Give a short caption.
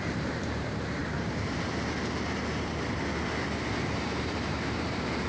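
Ocean surf breaking along the shore: a steady rushing wash of waves.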